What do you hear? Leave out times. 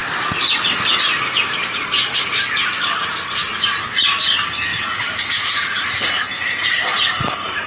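Many caged birds chirping and squawking at once, a dense, unbroken din of short calls, with sharp clicks now and then.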